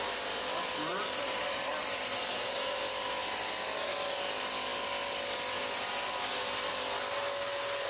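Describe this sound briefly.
Bissell CrossWave wet-dry mop vacuum running steadily as it is pushed over a wet tile floor: a constant rush of suction and brush roll with a steady whine over it.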